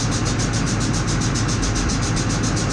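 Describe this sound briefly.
A heavy diesel engine running steadily at idle.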